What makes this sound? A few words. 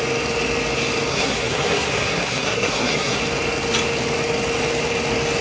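disc sander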